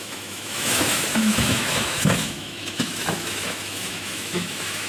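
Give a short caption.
Clear plastic packaging bag crinkling and rustling as an oven is handled inside its cardboard box.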